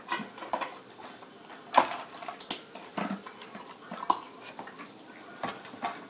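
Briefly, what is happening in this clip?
Two husky dogs eating from stainless steel bowls: irregular crunching and clinking of food and muzzles against the metal.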